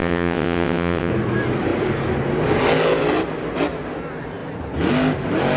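Monster truck's supercharged V8 engine running hard and revving, its pitch rising in two surges, about two and a half seconds in and again about four and a half seconds in.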